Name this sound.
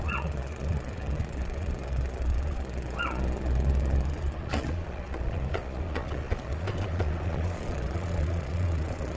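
vehicle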